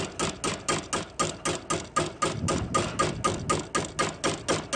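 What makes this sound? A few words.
hammering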